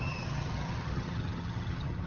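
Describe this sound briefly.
Steady street traffic noise with a heavy low rumble.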